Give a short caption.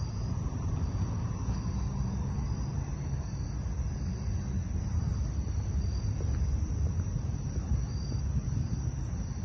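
Crickets chirping in a steady night chorus, short high pulses repeating over a constant high trill, with a low rumble underneath.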